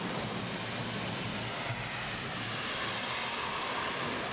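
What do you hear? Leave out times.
Steady hiss of rain during a thunderstorm.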